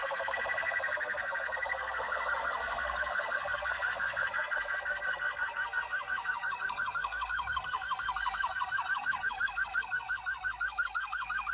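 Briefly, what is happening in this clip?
Several police vehicle sirens sounding at once, their wails overlapping.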